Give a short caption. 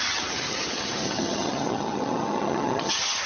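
Two electric express trains coupling: a few sharp knocks as the couplers close.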